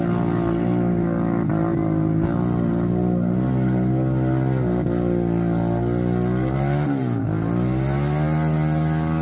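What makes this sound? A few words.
motorcycle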